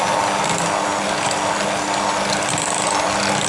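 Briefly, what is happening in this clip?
Electric hand mixer running steadily with a constant motor hum, its beaters whipping mascarpone and cream cheese in a glass bowl.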